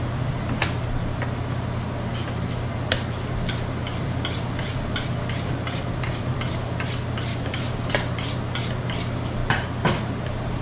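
Butcher's knife worked in quick, even scraping strokes, about four a second for some seven seconds, over a steady low machine hum.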